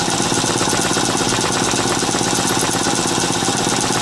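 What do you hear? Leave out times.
Stuart Sirius twin-cylinder cast-iron model steam engine running steadily under live steam, with the gas burner firing the boiler adding a steady hiss.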